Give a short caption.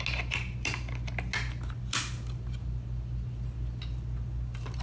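Plastic and metal parts of a video tripod being handled: scattered clicks and knocks.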